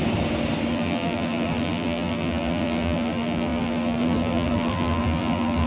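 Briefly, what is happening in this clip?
Steady engine and road noise inside a bus cabin while the bus runs at highway speed.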